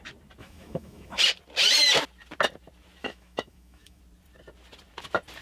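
Light knocks and taps of wooden planks being handled and set down, with a short, loud, harsh rasping burst about one and a half seconds in.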